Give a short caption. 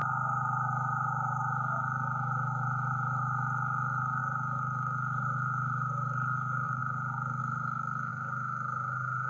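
Portable petrol generator's small engine running steadily at constant speed on a test-fitted carburetor, with no surging or hunting: the carburetor is working properly.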